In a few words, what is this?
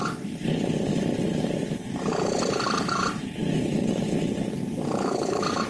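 cat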